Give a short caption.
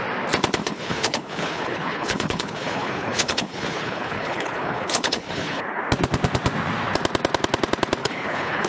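Several M240 belt-fed machine guns firing bursts along a firing line. Short and long bursts from different guns overlap, so the rapid shots run almost without a break, with only brief pauses.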